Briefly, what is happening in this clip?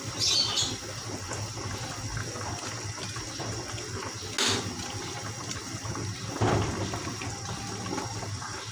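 Salmon soup broth simmering in a metal wok, stirred with a metal ladle. The ladle knocks and clinks sharply against the pan now and then.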